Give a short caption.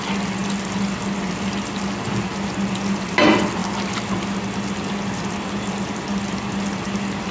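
Chopped chilli and garlic sizzling gently in oil in a frying pan, with a steady low hum underneath.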